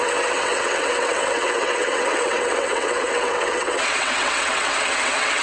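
Military attack helicopters running, a steady loud rush of turbine and rotor noise that changes character about three and a half seconds in.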